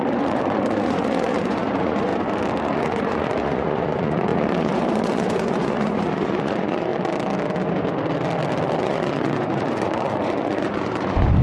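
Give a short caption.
Chinese Long March rocket engines firing at liftoff and during the climb.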